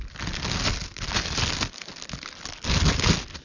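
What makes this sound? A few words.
foil balloon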